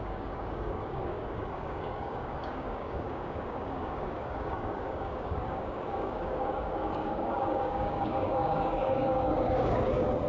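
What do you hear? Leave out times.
Steady rumble of wind buffeting the microphone and bicycle tyres rolling on asphalt, growing gradually louder as the bike gathers speed.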